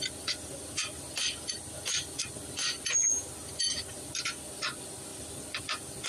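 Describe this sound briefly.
Steel hand tools clinking and tapping: sockets and a T-bar wrench knocked together, set down on a concrete floor and fitted to the wheel hub nuts, giving many short sharp metallic clicks at an irregular pace.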